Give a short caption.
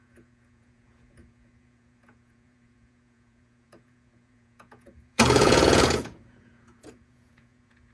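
Baby Lock Evolution serger's jet-air looper threading blowing thread through the loopers in two short, loud blasts of air.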